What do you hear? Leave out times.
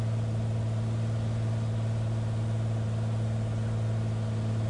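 Beechcraft Bonanza's piston engine and propeller droning steadily through the landing flare.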